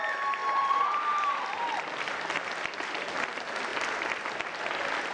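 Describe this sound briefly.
Audience applauding.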